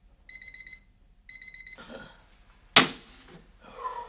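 Bedside alarm clock beeping in quick pulsed bursts, about one burst a second, then stopping about two seconds in. A single sharp click follows about a second later, then a brief groan.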